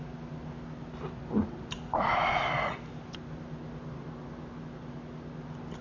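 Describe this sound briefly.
A person slurping hot skate kimchi stew off a metal spoon.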